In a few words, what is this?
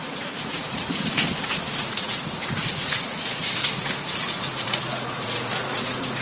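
fire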